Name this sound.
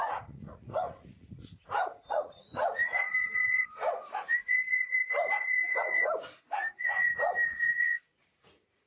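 dog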